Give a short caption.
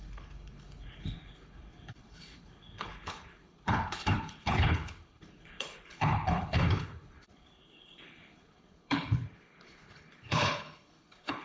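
Steel tire irons knocking and clanking against a steel wheel rim while the bead of a new rear tractor tire is levered onto it. The knocks are irregular.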